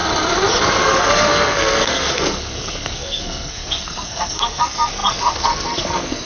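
RC crawler's electric motor and geared drivetrain whining under throttle, the pitch rising and falling as it climbs, then cutting off a little over one and a half seconds in. Afterwards the tyres scrape and click on rocks and twigs, and about halfway through an animal calls a quick run of short chirps.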